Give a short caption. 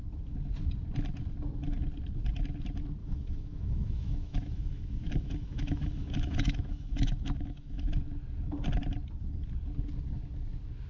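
Bicycle being ridden along dirt singletrack: a steady low rumble of wind and trail noise on the microphone, broken by scattered sharp clicks and rattles as the bike goes over bumps.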